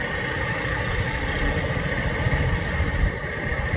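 A fire engine's diesel engine idling steadily: a low rumble with a constant higher whine over it.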